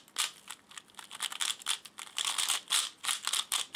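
Plastic 3x3 speed cube being turned by hand: quick, irregular clacking of the layers, several turns a second, bunched into a fast run of turns past the middle.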